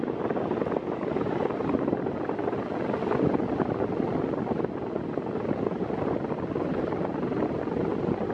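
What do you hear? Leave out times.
Six-blade Mondial 40 cm 140 W floor fan running steadily at medium speed: an even rush of air from the blades.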